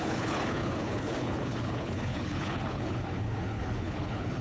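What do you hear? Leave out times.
Boeing 737-800's twin CFM56 jet engines spooling up for the takeoff roll.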